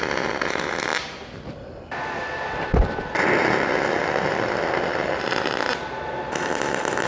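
Dual shield (gas-shielded) flux-cored arc welding with 0.045 wire, laying tack welds: the arc crackles in several bursts of one to three seconds, stopping and starting again between tacks. A sharp knock comes about three seconds in.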